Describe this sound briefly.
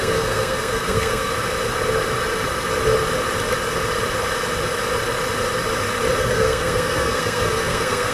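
Motorcycle riding at a steady speed.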